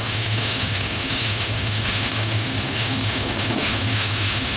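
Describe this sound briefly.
Stir-frying in a wok: vegetables and pork pieces sizzling in hot oil while a steel ladle stirs and scrapes against the pan.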